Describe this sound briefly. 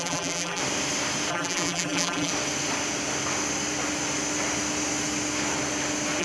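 Large axial fans of an air-cooled steam condensing unit running: a loud, steady drone with a constant hum and a high whine, with faint irregular ticks or knocks through much of it.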